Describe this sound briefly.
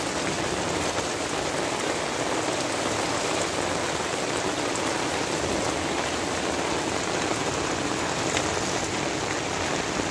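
Heavy rain falling steadily on an awning and wet asphalt.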